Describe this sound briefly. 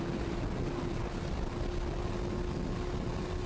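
Kawasaki Z1000's inline-four engine pulling hard under acceleration, its note climbing slowly, under heavy wind rush on the microphone.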